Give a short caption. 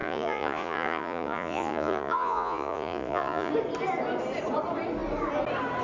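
A group of children chattering at once, many voices overlapping with no single voice standing out.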